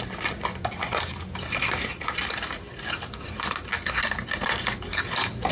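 Hands opening a small cosmetics box and sliding out a dropper bottle: irregular rustling and light clicks of the packaging, with one sharper click near the end.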